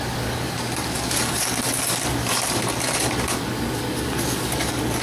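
Stacked paper cookbooks being flipped through by hand in a display rack: a flurry of quick papery flicks and rustles from about a half to three and a half seconds in, over a steady low hum.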